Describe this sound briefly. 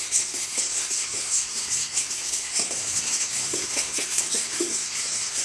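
Servo motors of the Pavlov Mini, a small 3D-printed quadruped robot with belt-driven legs, buzzing and chattering steadily as it walks, with its feet tapping irregularly on a wooden parquet floor.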